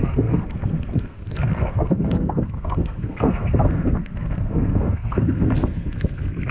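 Muffled, steady wind and water noise from a canoe being paddled through choppy lake water in the rain, picked up by a GoPro microphone wet with water. It is dotted with many small ticks.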